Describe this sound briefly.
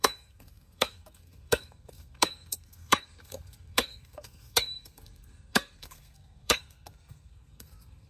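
Billhook blade slashing through palm fronds, with leaves rustling and irregular cuts.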